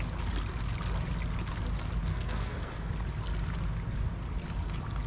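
A steady rushing noise of water and wind with a heavy low rumble, and a few faint ticks.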